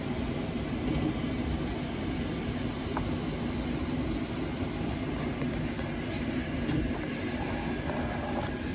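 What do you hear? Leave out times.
Steady low background rumble of room noise, with a few faint clicks.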